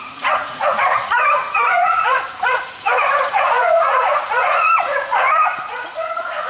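A pack of beagles baying together, many overlapping rising and falling cries, as the hounds run the hare's scent trail in full cry. The chorus thins a little near the end.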